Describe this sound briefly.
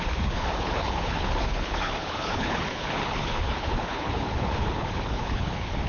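Waves breaking and surf rushing in rough inlet water, with wind on the microphone.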